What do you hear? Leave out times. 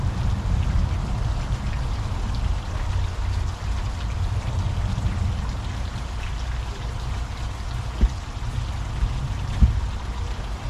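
Hot tub water running: a steady splashing rush over a low rumble.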